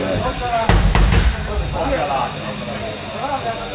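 A man talking through a stage PA, with two loud thumps about a second in, a quarter of a second apart.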